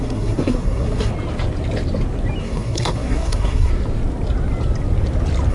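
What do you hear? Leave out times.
Steady low wind rumble on an action-camera microphone at the water's edge.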